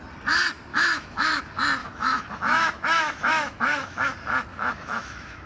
Ouseburn Farm, Ouseburn Rd, Newcastle upon Tyne, United Kingdom - Ducks at Ouseburn Farm
Walking Festival of Sound
13 October 2019
Ducks at Ouseburn Farm
mono recording (saved as Stereo file), DPA4060, Sound Devices MixPre6
Location: Ouseburn Farm
Ouseburn
Newcastle upon Tyne
54.975419, -1.590951
North East England, England, United Kingdom, 13 October 2019